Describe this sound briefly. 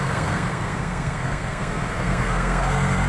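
Road traffic.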